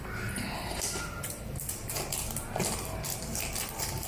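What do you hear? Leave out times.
Small plastic food bag being handled and snipped open with kitchen scissors: faint scattered crinkles and clicks.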